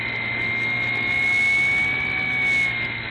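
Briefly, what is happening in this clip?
XK A600 DHC-2 Beaver RC plane's electric motor and propeller whining steadily, heard from on board with wind rushing past.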